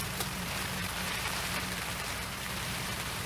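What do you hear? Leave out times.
Steady rain falling on a fishing umbrella: a constant hiss with a few sharper taps of single drops.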